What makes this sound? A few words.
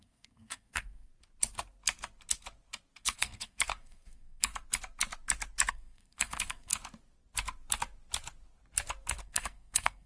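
clicks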